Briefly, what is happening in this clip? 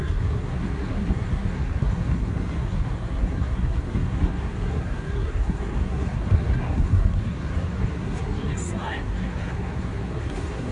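Nissan Xterra crawling along a rough, rutted dirt trail, heard from inside the cab.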